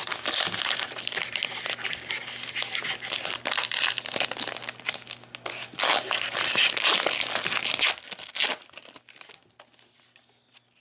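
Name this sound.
card wrapper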